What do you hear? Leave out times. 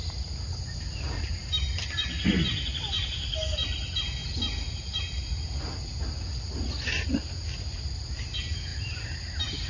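Forest ambience: birds chirping in several short bouts over a steady high insect drone, with a low rumble underneath and a few faint clicks.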